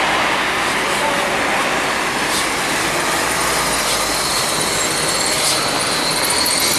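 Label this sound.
traffic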